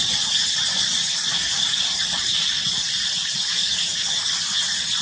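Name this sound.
insects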